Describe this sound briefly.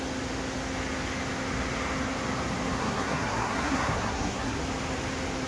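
Street traffic: a steady hum holding one low pitch.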